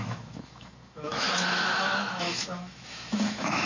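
A faint, low voice speaking quietly, with near-silent gaps before and after.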